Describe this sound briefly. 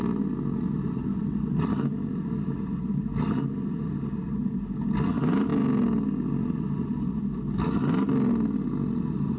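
1962 Buick LeSabre's 401 nailhead V-8 running and revved through its exhaust.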